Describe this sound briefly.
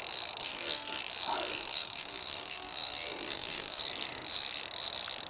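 Fly reel's ratchet buzzing steadily as line runs through it while a hooked trout is being played.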